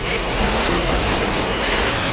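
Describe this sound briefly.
Water rushing and splashing past a surfboard riding a small wave, heard from a camera mounted on the board, with wind on the microphone.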